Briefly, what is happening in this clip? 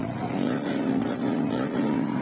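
Several motocross dirt bikes racing, their engines revving up and dropping back in pitch over and over as the riders work the throttle.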